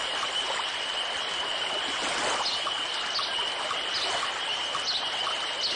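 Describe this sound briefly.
Short high chirps, as of birds, scattered over a steady loud hiss and a constant high-pitched tone, with a fast, even ticking underneath.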